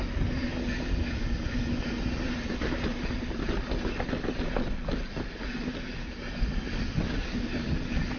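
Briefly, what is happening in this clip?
Santa Cruz 5010 mountain bike rolling along a dry, dusty dirt trail: a continuous rumble of knobby tyres on the ground with a steady hum and scattered rattles and clicks from the bike.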